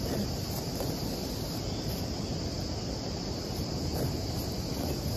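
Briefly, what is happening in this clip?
Steady high-pitched chirring of insects, with faint rustles and snips of grass being cut by hand.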